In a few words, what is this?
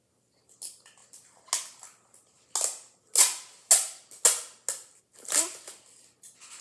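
adhesive tape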